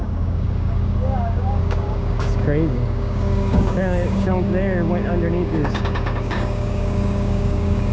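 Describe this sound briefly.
Rollback tow truck's diesel engine idling steadily at the roadside.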